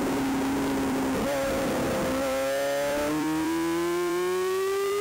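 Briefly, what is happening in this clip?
Onboard sound of a Suzuki GSX-R 600 supersport race bike's inline-four engine, very loud against wind rush. The engine note drops as the bike slows into a corner, holds low through the turn.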